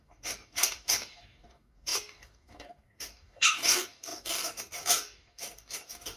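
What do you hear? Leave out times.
Dog eating dry kibble from a stainless steel bowl: irregular bursts of crunching, with the metal bowl clinking and scraping on the tile floor as it is nosed around.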